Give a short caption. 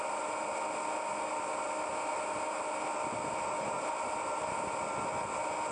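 John Deere 9600 combine running while harvesting soybeans: a loud, steady machine drone with a high whine and several held tones.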